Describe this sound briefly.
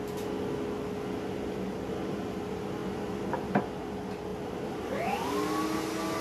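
A steady machine noise, like a shop dust extractor, runs throughout.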